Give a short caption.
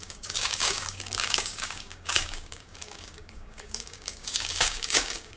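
Foil trading-card pack wrappers being torn open and crinkled by hand as the cards are pulled out.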